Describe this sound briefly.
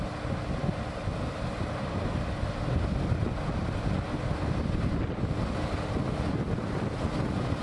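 Claas Lexion 580 TT combine harvester and a tractor pulling a chaser bin running together while cutting oats and unloading on the move, a steady machine drone with a faint constant hum. Wind buffets the microphone, and the sound grows slightly louder as the tractor draws near.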